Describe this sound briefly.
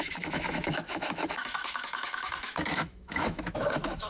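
Car-detailing sounds in quick succession.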